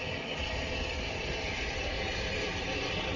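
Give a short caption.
Southern Railway Battle of Britain class steam locomotive No. 34081 '92 Squadron' drawing slowly into the platform: a steady hiss of steam over a low rumble, growing gradually louder as it comes closer.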